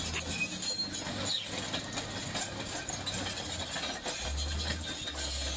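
Crawler bulldozer's diesel engine running, with the clatter of its steel tracks; the low engine drone grows stronger about four and a half seconds in.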